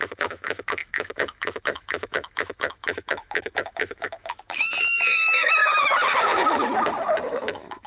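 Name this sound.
jaw harp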